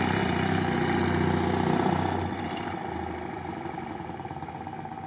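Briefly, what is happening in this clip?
BMW R80 GS motorcycle with a sidecar attached, its air-cooled boxer-twin engine running at low speed as it rides slowly around.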